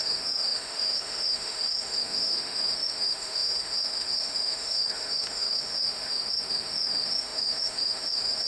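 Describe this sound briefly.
Crickets chirping in a steady, fast-pulsing high chorus.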